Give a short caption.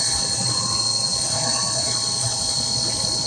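Craftsman 113.226680 contractor table saw ripping a poplar hardwood board lengthwise, its motor and blade running with a steady high whine.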